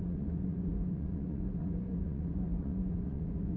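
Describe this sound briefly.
Airbus A320 cabin noise on the descent, heard by the wing: an even rush of air and engine noise with a steady low drone running through it.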